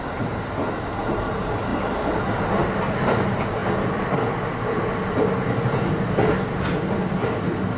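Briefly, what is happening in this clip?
Interior running noise of an E531-series electric train under way: a steady rumble and hum from the wheels and running gear, with sharp clicks now and then as the wheels cross rail joints.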